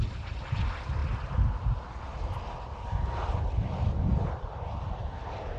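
Eurofighter Typhoon's twin EJ200 turbofan jet engines running as the fighter speeds along the runway: a loud, continuous jet roar with a heavy low rumble and a thin, steady whine.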